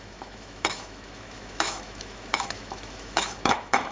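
Blue cheese cream sauce simmering in a nonstick frying pan with a steady soft hiss, while a spoon stirs and scrapes through it to baste hamburg steaks, with short scrapes against the pan about once a second. The sauce is being reduced.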